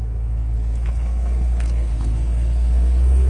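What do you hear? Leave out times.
Chevrolet Corvette Stingray (C8) 6.2-litre V8 at low speed.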